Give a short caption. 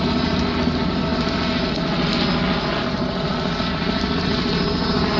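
Helicopter overhead: a steady drone of engine and rotor.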